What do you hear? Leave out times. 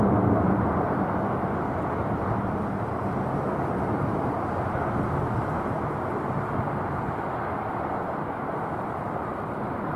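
Jet engines of an ANA Boeing 777 climbing out after takeoff: a deep, steady rumble with faint droning tones.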